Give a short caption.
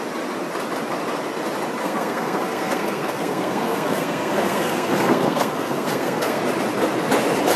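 New York subway R188 train on the elevated Flushing (7) line moving along the platform and pulling out, its wheels clacking over rail joints with the running noise building steadily louder.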